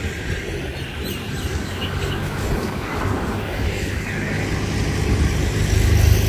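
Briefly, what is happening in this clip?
Road traffic running past, with vehicle horns tooting now and then over a steady low rumble. The sound changes abruptly a few times.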